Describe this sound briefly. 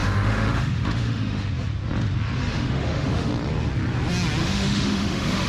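Several dirt bike engines revving hard and accelerating away from a race start, their pitch climbing and dropping through the gears.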